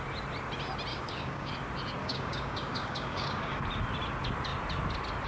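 Small songbird chirping: quick series of short, high notes, thickest in the middle. Under it are steady outdoor background noise and a faint low hum.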